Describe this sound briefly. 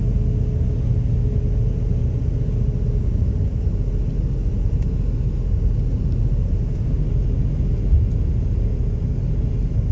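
Running noise of a moving Ashok Leyland BS VI sleeper coach: a steady hum of road and engine with faint engine tones.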